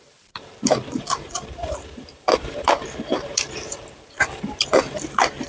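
Eating mouth sounds: chewing and wet lip smacks, a stream of irregular sharp clicks starting about half a second in, as a mouthful of rice, fried fish and sambal is eaten by hand.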